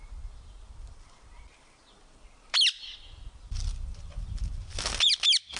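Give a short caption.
Indian ringneck parakeet giving three short, shrill squawks.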